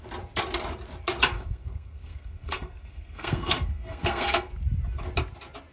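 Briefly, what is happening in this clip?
A steel wire rope is being wrapped around the metal hooks and wooden stakes of an overturned farm trolley, knocking and scraping against them in irregular clanks.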